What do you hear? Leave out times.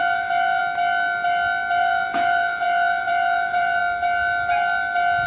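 Japanese railway level-crossing alarm bell ringing in an even, repeating clang, sounding the warning that a train is approaching or passing.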